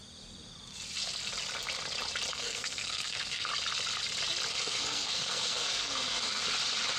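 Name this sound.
frying oil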